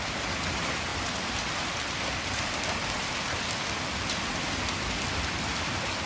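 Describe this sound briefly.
Heavy rain falling steadily in a downpour.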